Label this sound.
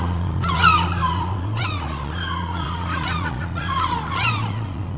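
birds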